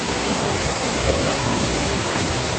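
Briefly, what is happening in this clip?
Tall waterfall plunging into a pool, a steady, even rush of falling water.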